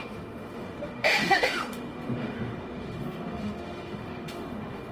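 Steady running noise heard inside a moving train carriage, with a short, loud burst from a person's voice about a second in.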